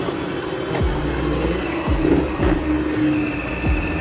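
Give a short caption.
Miyako electric hand mixer running steadily, its beaters whipping thick egg-and-sugar cake batter in a bowl as melted margarine is mixed in.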